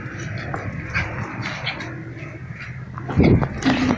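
Small Yorkshire terrier making faint whimpering noises, then a short, loud burst of sound about three seconds in, followed by a few sharp clicks.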